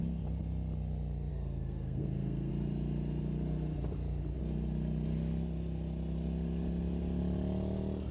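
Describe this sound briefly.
Motorcycles riding at road speed: twin-cylinder engine note that rises and falls with the throttle several times, over steady wind and road noise.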